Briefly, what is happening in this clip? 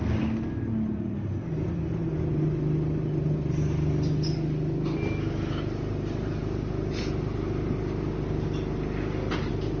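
Interior noise of a single-deck diesel bus under way, heard from inside the passenger cabin. The engine drone changes pitch several times as the bus accelerates and shifts gear.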